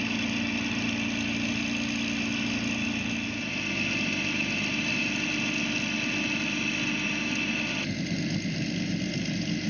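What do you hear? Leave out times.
Messerschmitt Bf 109E-3's Daimler-Benz DB 601 inverted V12 just fired up and running at a steady idle.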